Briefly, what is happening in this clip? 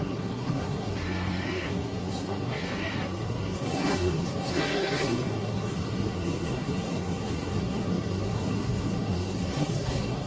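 R160B subway train with Siemens propulsion running at speed on open track, with a steady rumble of wheels on rail.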